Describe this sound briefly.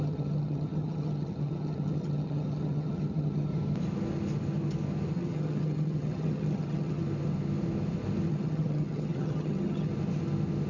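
Inside the cabin of an Airbus A320 taxiing: a steady hum from its CFM56 engines at taxi power, mixed with cabin air noise.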